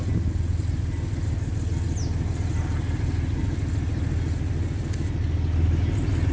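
Diesel-electric freight locomotive engine running with a steady low rumble as the train approaches.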